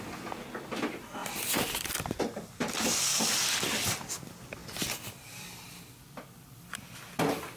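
Rummaging in a woven wicker storage basket: scattered knocks, a rustling scrape as the basket is pulled and searched, and one sharp thump near the end.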